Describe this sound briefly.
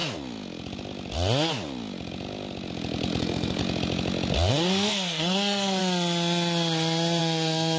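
Two-stroke Stihl chainsaw cutting the face notch into a spruce trunk, its engine running at high revs under load.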